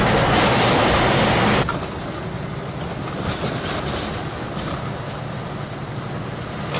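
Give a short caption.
Semi-truck's diesel engine and road noise heard from inside the cab while driving, a steady low drone.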